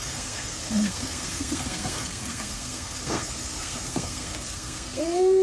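Food sizzling as it fries in a hot pan, with faint clicks of a utensil stirring it. Near the end, a loud, drawn-out voice sound with a steady pitch cuts in over the sizzle.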